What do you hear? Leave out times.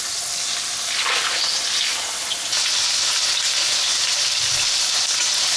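Boneless skinless chicken legs searing in fat in a cast-iron skillet.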